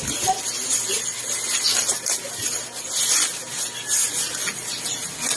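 Thin black plastic bag crinkling and rustling in scattered crackles as hands pick at it and pull it open.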